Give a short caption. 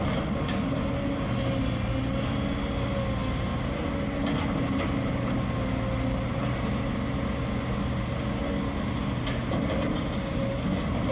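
Sany crawler excavator's diesel engine running steadily, with a whine from its hydraulics and many clanks and rattles from its steel tracks and bucket as it drives forward and digs into a pile of crushed stone.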